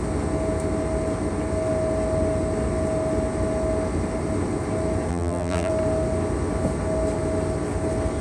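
Steady mechanical drone with a constant mid-pitched hum tone running through it, with a faint click about six seconds in.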